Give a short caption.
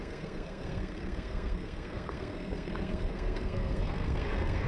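Wind noise on the microphone of a mountain bike in motion, with tyre rumble and scattered clicks and rattles from the bike on rough ground.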